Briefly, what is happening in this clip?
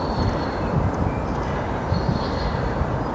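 Outdoor ambience: a steady low rumble with thin, high calls of small birds in the background, and a few soft low knocks scattered through it.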